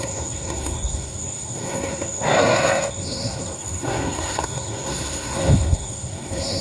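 Night insects trilling steadily in a high-pitched continuous tone, with a few faint rustles.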